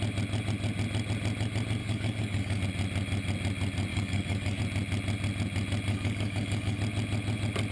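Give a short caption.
Slingshot dragster's engine running at idle right beside the onboard microphone, with a rapid, even pulse.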